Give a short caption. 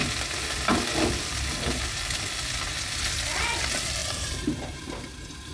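Fish pieces shallow-frying in hot oil in a black pan, sizzling steadily.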